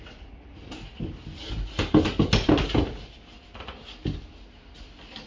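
Thick cardboard kit panels knocking and scraping as they are handled and slotted together, with a cluster of sharp knocks about one and a half to two and a half seconds in and another single knock a little later.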